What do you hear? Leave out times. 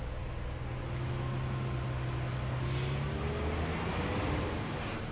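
Hino 500 truck's diesel engine running, heard from inside the cab.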